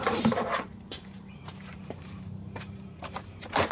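Rustling handling noise in the first second, then a faint steady low hum with a few small clicks, and one sharp knock just before the end.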